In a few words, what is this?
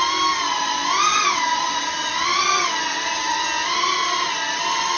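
quadcopter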